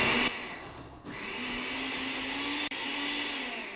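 Countertop jug blender puréeing soaked, pitted dates with water into a thick syrup. It opens with a short loud burst, then runs again more steadily with a motor hum and winds down near the end.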